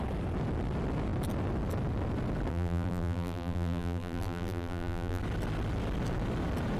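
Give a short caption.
Motorcycle cruising at a steady road speed.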